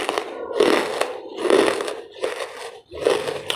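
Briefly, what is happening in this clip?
Someone biting and chewing dry lumps of wood charcoal.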